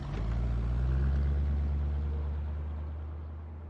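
A minivan's sliding door clicks shut, then the van pulls away: a loud low engine hum that swells for about a second and then slowly fades as it drives off.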